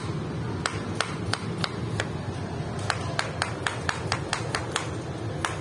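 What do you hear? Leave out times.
Cleaver slicing a peeled cucumber on a plastic cutting board.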